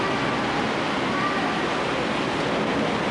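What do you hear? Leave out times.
Steady rushing hiss with faint, indistinct voices beneath it.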